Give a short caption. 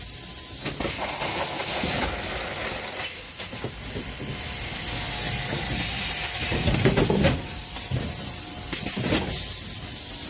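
Combi 2EZXXL carton erector running automatically: pneumatic cylinders hiss as they exhaust air while a corrugated box is erected.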